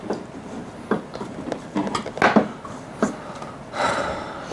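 Light kitchen clatter: scattered clicks and knocks of utensils and dishes on a counter, with one sharp knock about halfway through and a brief soft hiss near the end.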